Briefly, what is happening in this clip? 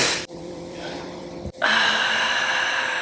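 A woman's exasperated sighs.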